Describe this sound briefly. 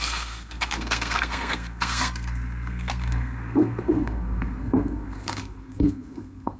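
Glass jar candle being handled on a wooden desk: small knocks, clicks and scrapes as its lid comes off and the jar is set down on a cork coaster.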